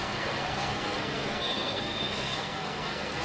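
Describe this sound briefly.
Steady din of a busy pho shop.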